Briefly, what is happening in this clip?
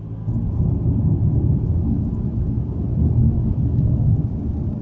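Car engine and tyre noise heard from inside the cabin: a steady low rumble with a faint engine hum underneath.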